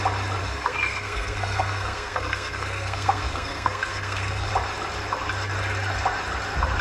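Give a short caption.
A steady rushing noise, like running water or static.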